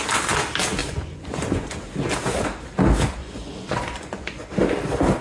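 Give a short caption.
Plastic packaging crinkling and rustling as a parcel is unwrapped by hand.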